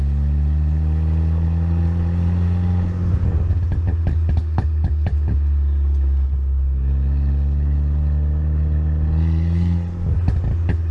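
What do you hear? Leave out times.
Stage 3 Ford Fiesta ST's turbocharged 1.6-litre four-cylinder, breathing through a catless downpipe and 3-inch cat-back exhaust, pulls up through the revs several times, rising in pitch each time. Each time the throttle is lifted, the tuned-in overrun gives strings of rapid crackles and pops from the exhaust.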